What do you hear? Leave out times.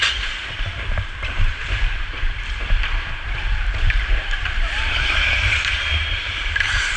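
Ice hockey skates scraping on the ice and sticks clacking.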